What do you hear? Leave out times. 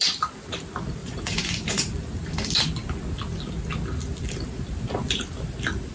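Close-miked eating of boiled crawfish: chewing and mouth sounds with scattered small cracks and snaps as the shells are peeled by hand.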